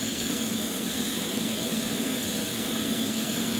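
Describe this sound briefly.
Steam hissing steadily from the low-down pipework of the Ffestiniog Railway double Fairlie locomotive Merddin Emrys.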